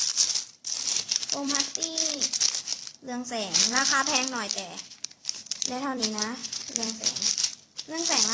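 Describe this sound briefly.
Clear plastic bags of small foam beads crinkling and rattling as fingers press and handle them.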